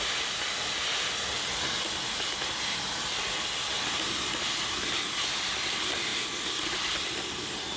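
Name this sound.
vacuum cleaner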